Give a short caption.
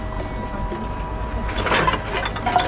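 Reverse vending machine for drink containers running with a steady whirring hum as cans and plastic bottles are fed in one after another. Repeated knocks and clatters come as each container goes through.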